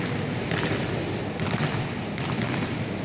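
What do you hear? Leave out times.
Basketballs bouncing on a wooden gym floor: more than a dozen irregularly spaced thuds of dribbling, over a steady low background noise.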